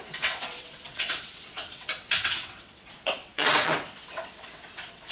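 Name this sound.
metal hardware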